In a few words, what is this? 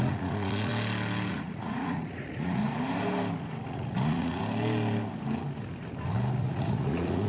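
truck engine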